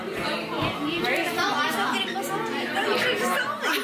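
Several people talking over one another: party chatter with no single voice standing out.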